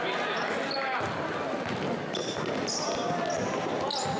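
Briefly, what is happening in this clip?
Basketball game sounds in a gym: a ball bouncing on the court floor, short sneaker squeaks, and players and spectators shouting and talking throughout.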